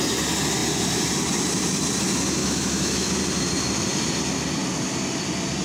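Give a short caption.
Class 43 HST diesel train departing.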